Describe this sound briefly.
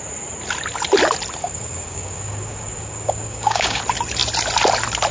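Insects droning steadily on one high pitch.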